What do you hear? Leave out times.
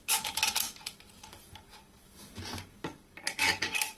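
Small steel parts handled on a workbench.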